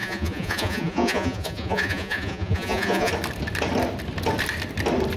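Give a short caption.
Heavy hail pelting a wooden deck: a dense, continuous clatter of hard impacts, heard from indoors through window glass.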